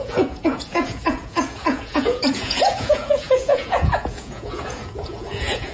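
A person laughing hard in a quick run of "ha" sounds, about three a second, cut off suddenly near the end.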